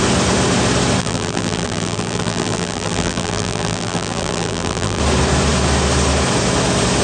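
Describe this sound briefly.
Steady engine noise from pavement-maintenance machinery running.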